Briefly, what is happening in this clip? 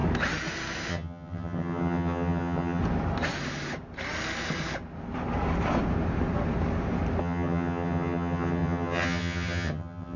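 Cordless drill-driver with a socket spinning out the screws of a go-kart's air filter housing, running in about four short bursts over a steady low rumble.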